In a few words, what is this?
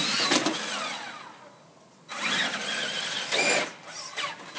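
RC truck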